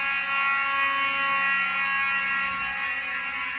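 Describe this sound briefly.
Simplex fire alarm horns sounding steadily without a break during a system test.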